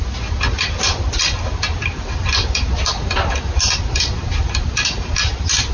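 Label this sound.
threaded fitting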